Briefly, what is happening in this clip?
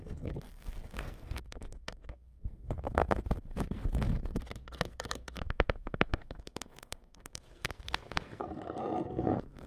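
A rapid series of close-miked ASMR triggers: long fingernails tapping and scratching on a quick succession of different surfaces, including a window frame, a plush toy and a crystal cluster.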